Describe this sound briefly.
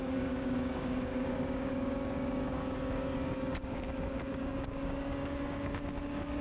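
Motorcycle engine at track speed, heard from the bike itself over steady wind rush.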